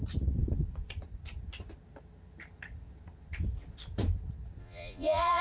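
Low bumps and scattered small clicks as a young girl dances. About five seconds in she starts singing one long held note.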